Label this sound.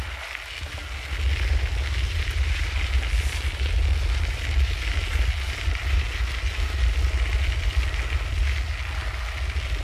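wind noise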